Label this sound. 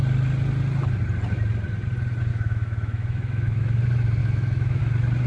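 ATV engine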